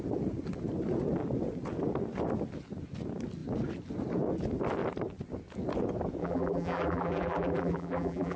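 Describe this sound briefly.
Wind buffeting the microphone in gusts: a loud, rough rumble that rises and falls.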